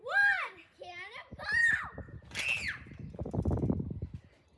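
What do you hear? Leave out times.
A child's high-pitched wordless whoops and squeals, several in a row, each rising and falling in pitch.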